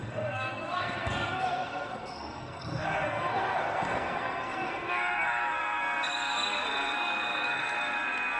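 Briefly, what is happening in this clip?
Basketball bouncing on a gym floor, with players' voices echoing around a large gym.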